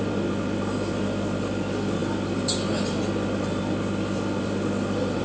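Steady low electrical hum from aquarium equipment, with one brief sharp tick about two and a half seconds in.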